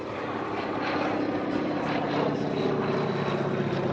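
Aerobatic biplane's piston engine and propeller running steadily in flight, getting a little louder about a second in.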